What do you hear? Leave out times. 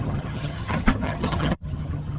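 Wind buffeting the microphone with sea waves around a small fishing boat, a dense low rumble with no engine tone.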